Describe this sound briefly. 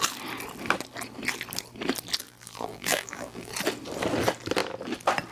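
Close-miked biting and chewing of McDonald's chicken nuggets dipped in cheese sauce: repeated crunchy bites and chewing, one after another with short pauses.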